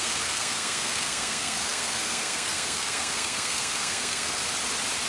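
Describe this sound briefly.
Rain falling steadily on wet pavement, a constant even hiss with no thunder heard.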